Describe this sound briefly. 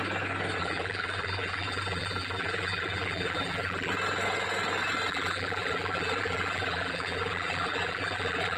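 Borewell drilling rig running steadily, its engine droning under a continuous rush of water and slurry flushed up out of the bore.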